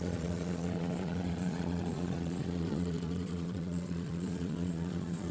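Motorcycle engines running, a loud, steady low drone with no let-up.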